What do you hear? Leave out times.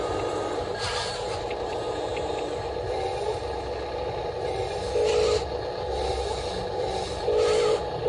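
Remote-control Huina wheel loader working a gravel pile: its small electric motors whine in short bursts, some buzzing and some smooth, as the arm and bucket move. Gravel scrapes and clatters against the bucket several times.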